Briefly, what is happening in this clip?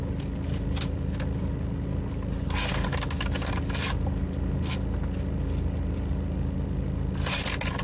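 Steady low hum of a car idling, heard from inside the cabin. Over it come short bursts of scraping and rustling from handling food and packaging.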